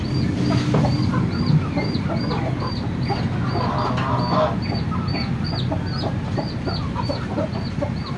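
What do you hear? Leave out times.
Chickens clucking on and off.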